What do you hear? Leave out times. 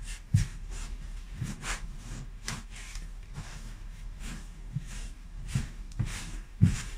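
Hands kneading soft flatbread dough on a floured worktop: irregular soft thumps and pats, with rubbing and scuffing between them.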